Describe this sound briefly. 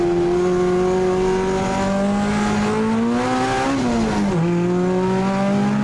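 Toyota Corolla TE71's 4A-GE twin-cam four-cylinder engine heard from inside the cabin, held at high revs while drifting, the revs dropping sharply and climbing back several times. Tyres squeal at times.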